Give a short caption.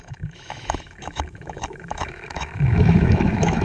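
Underwater sound of a diver breathing on a regulator.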